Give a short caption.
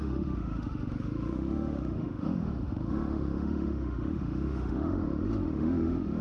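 Dirt bike engine running hard under load, its pitch rising and falling as the throttle is worked, with the clatter of the bike over rough ground.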